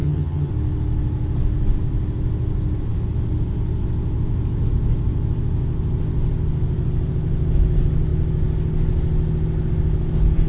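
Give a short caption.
Komatsu turbo diesel engine of a KiHa 150 railcar pulling steadily under power, heard from inside the passenger cabin as the train gathers speed.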